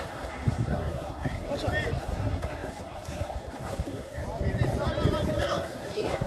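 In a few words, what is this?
voices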